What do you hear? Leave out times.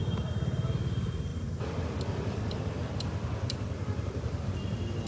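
Steady low rumble of road traffic.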